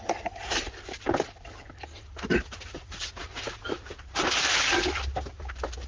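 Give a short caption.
Kindling catching fire in a closed wood-burning stove, with faint, scattered crackles and pops.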